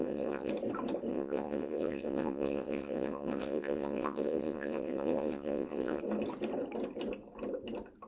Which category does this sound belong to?
Soundscapes > Other